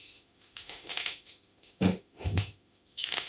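Handling of plastic blind-box capsule balls and their wrapping: rustling and crinkling, with two dull knocks a little past the middle.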